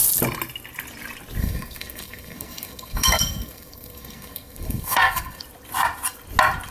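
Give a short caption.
Kitchen faucet running water into a stainless steel pot of pork neck bones, filling it for soup stock.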